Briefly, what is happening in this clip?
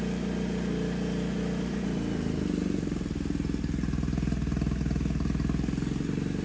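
Shaft-drive motorcycle engine idling steadily just after being started. The bike had stood unused for a long time and is running on old fuel.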